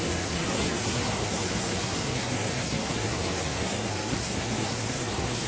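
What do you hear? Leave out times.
A fast mountain river rushing over boulders in white-water rapids, a steady, dense rush of water.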